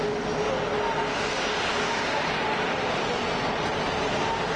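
Boeing 737-500's CFM56-3 turbofan engines running at taxi power: steady engine noise with a faint, steady whine.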